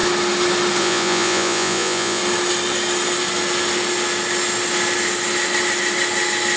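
Bandsaw running and resawing a thick board into a thin veneer slice: a loud, steady machine noise with a steady hum.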